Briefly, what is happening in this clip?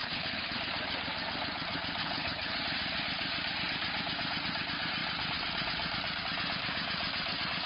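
Engine of a homemade stump-pulling machine running steadily, with an even, rapid firing rhythm.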